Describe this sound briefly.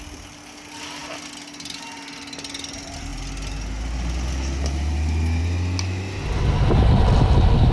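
Road bikes passing with light clicking from their freewheels, and a low hum rising in pitch.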